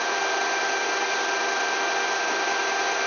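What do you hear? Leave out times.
Steady hiss from an old film soundtrack, with faint steady tones and no distinct event.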